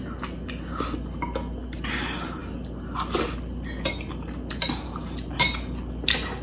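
Chopsticks clinking and scraping against a stainless steel soup pot while stirring, with some chewing between the irregular clicks.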